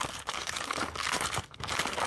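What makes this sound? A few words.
plastic packaging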